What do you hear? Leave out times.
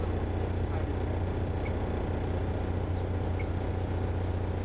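The Detroit Diesel Series 60 engine of a 2001 MCI D4000 coach running steadily, heard from inside the bus as a constant low drone.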